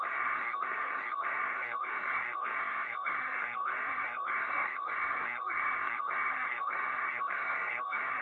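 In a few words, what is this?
buzzer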